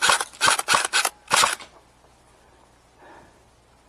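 Airsoft rifle firing single shots on semi-automatic, about six sharp cracks in quick succession that stop a little under two seconds in.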